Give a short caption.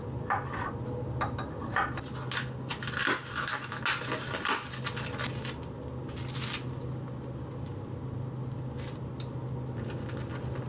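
Kitchen prep handling.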